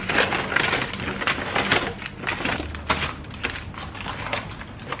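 Plastic packaging crinkling and rustling as meal-kit ingredients are unpacked and set down on a countertop, with irregular light knocks.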